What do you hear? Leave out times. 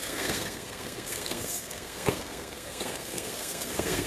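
A large nylon tent sheet and a plastic rain poncho rustling and crinkling as the sheet is pulled out and dragged, with sharp crackles now and then. Rain is falling throughout.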